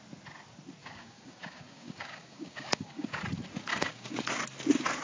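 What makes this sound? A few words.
horse hooves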